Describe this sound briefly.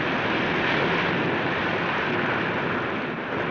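Demolition of a ruined masonry railway station: a continuous rumbling roar of walls collapsing.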